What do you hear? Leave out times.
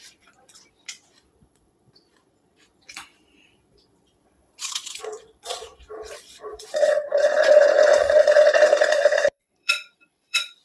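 Plates, a plastic high-chair tray and cutlery clinking and knocking during a meal.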